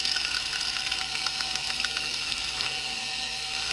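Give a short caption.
Maxtor 8051A 41 MB hard drive running, with a steady spindle whine and bearing noise; the owner says the bearings aren't very good. Over this come stretches of fast, rattling head-seek clicks, broken by short pauses, as the drive is read while Windows 95 boots.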